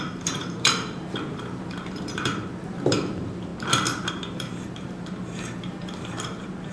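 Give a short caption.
Irregular metal clinks, clicks and scraping from a Posi Lock mechanical puller worked by hand, as its steel jaws are tightened down onto a part on a shaft.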